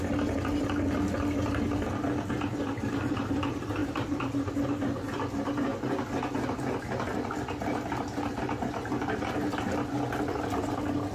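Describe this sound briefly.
Motor-driven cast-aluminium meat grinder running steadily with a constant hum, its auger turning and pressing jelly through the cutting plate.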